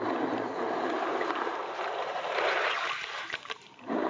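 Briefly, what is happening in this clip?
Hands stirring and squeezing wet cement and sand in a tub of water.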